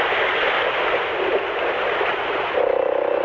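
Steady hiss of static-like noise that cuts in abruptly; a humming tone joins it about two and a half seconds in.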